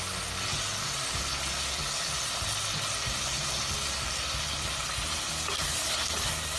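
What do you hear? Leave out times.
Onions, green chillies and tomato frying in a clay pot, sizzling steadily as they are stirred with a wooden spatula.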